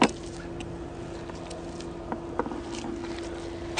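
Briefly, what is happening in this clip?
Footsteps walking on a trail: irregular crunches and snaps.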